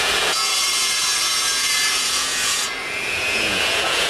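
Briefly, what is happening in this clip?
A table saw spins up.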